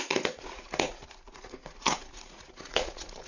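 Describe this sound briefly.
Cardboard parcel being pulled open by hand, with crackles and rustles of the box and its packing.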